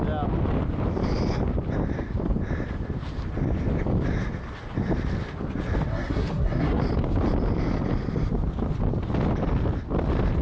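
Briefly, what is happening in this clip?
Wind buffeting an outdoor camera microphone in gusts, with indistinct voices under it.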